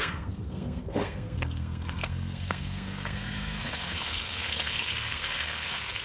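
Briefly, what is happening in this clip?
A flock of domestic chickens (hens, a rooster and chicks) clucking and peeping while they peck at scattered grain.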